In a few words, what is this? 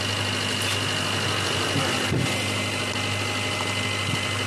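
car engine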